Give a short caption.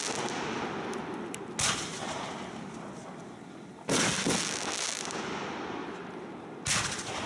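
Aerial firework shells going off overhead.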